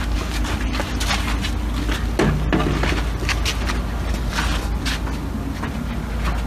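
A steady low rumble with faint scattered handling clicks and one sharp knock about two seconds in, followed by a smaller one.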